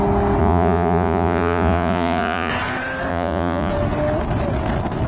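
Lamborghini Gallardo V10 accelerating hard at highway speed and pulling away, its engine note climbing and then fading, over heavy wind and road rush.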